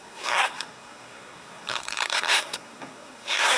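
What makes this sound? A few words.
masking tape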